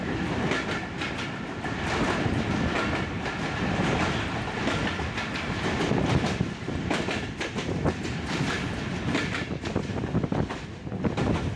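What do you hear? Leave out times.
An old intercity passenger train running along the track, heard from an open coach door: a steady loud rumble of wheels on the rails crowded with rapid clickety-clack clicks.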